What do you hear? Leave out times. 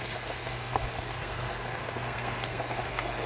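Hosta leaves cooking in a little water in a frying pan: a faint steady bubbling sizzle with tiny pops, growing slightly louder as the pan comes up to temperature.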